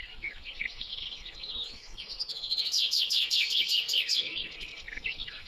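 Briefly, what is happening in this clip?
Dense chorus of many birds calling and singing at once: short chirps, quick rising notes and fast trills, overlapping without a break.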